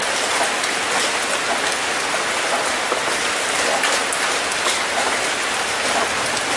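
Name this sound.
rain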